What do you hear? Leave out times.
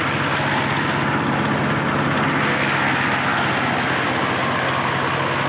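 Forage chopper driven by a single-cylinder diesel engine, running steadily while corn stalks are fed through and blown out the spout. The chopping and blowing rush swells and eases several times over the steady engine hum.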